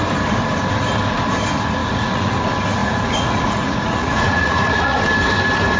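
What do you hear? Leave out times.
Electric motor of a rice-dough roller machine running steadily, a constant high tone over a noisy hum.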